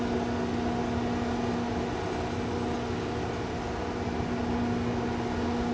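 Steady mechanical drone with a constant humming tone that does not change.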